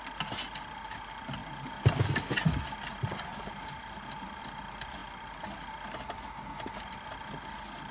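Light handling noises of wiring being fitted to the back of a car radio: scattered small clicks, a brief burst of rustling and knocking about two seconds in, and one sharp click near the end, over a faint steady hum.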